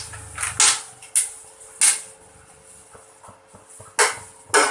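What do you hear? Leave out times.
Whole spices dropped one after another into hot oil in a metal pot: a series of about nine sharp clicks and crackles, a few at a time, over a faint steady hum.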